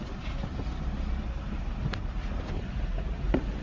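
Car engine idling, heard from inside the cabin as a steady low rumble, with three sharp clicks: one right at the start, one a little past one and a half seconds in, and one near the end.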